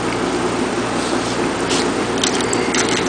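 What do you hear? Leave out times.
Small plastic Lego minifigure parts being handled and fitted together, giving a few faint, sharp clicks and taps over a steady low background hum.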